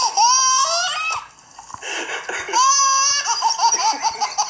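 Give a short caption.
Baby girl laughing hysterically: long runs of rapid, high-pitched laughs, broken by a few brief rising squeals as she catches her breath.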